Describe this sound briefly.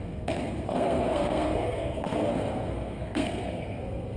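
Padel rally.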